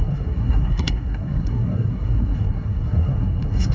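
Steady low rumble of road and engine noise inside the cabin of a moving car, with a faint click about a second in.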